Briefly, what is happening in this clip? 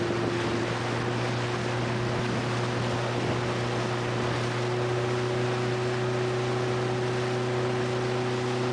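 A small boat's outboard motor running at a steady cruising speed: a constant engine hum over a rush of wind and water noise.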